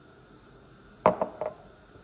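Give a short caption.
A glass tumbler set down on a countertop with three quick knocks.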